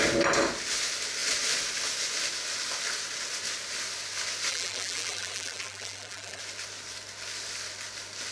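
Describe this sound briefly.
Thin plastic bag crinkling and rustling as hands work it open around raw meat, with a few sharper, louder crackles.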